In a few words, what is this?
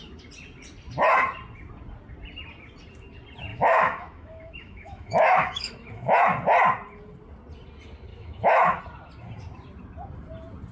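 dog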